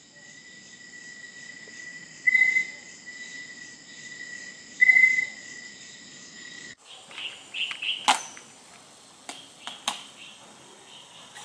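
A steady high insect shrill, swelling much louder twice. About six and a half seconds in it cuts off and gives way to birds chirping, with a few sharp clicks.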